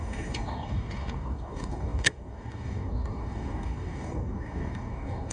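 Baitcasting reel being worked during a lure retrieve, with one sharp click about two seconds in, over a steady low rumble of wind on the microphone.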